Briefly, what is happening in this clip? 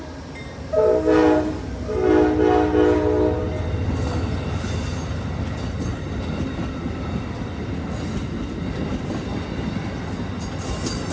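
Amtrak GE Genesis P42DC diesel locomotive sounding its multi-note horn for a grade crossing: three long blasts.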